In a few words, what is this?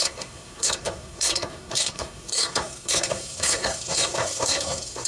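ratcheting screwdriver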